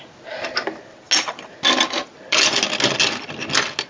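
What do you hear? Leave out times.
Small plastic Lego pieces clattering and clicking in irregular bursts as they are handled and sorted through.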